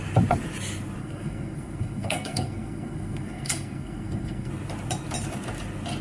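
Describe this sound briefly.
Metal parts of an electric scooter's rear brake clicking and clinking as they are handled and fitted by hand.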